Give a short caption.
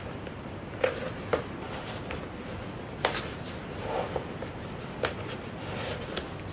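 A sheet of printer paper being folded and creased by hand: irregular rustles and short crisp crackles as fingers press and run along the folds.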